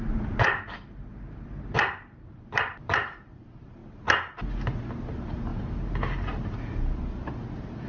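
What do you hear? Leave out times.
Chef's knife chopping washed kimchi on a wooden cutting board.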